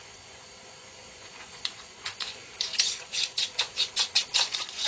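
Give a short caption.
Handling of a lavalier microphone and its thin cable over a plastic packaging tray.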